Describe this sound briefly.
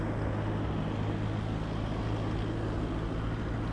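An engine running steadily with an even low hum, over an irregular low rumble.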